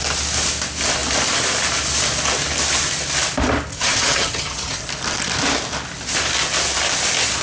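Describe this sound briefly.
Plastic grocery bags and packaging crinkling as groceries are unpacked, with packages set down on a kitchen countertop in a few sharp knocks.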